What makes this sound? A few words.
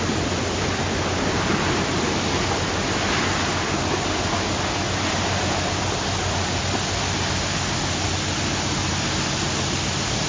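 ship engine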